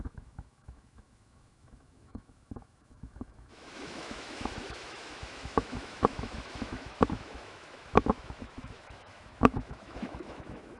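Cabin and road noise of a moving vehicle as picked up by a dashcam: a low rumble with scattered sharp knocks and rattles from bumps in the road, joined about three seconds in by a steady rushing hiss.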